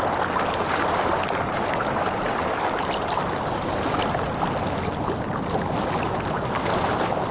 Ptasi Raj, Gdańsk, Poland - Grobla
Grobla rec. by Rafał Kołacki